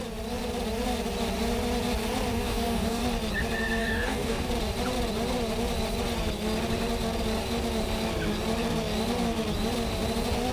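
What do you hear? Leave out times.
Multirotor drone's electric motors and propellers whirring steadily, heard close from its own onboard camera, the pitch wavering slightly as the motors adjust, over low wind rush on the microphone.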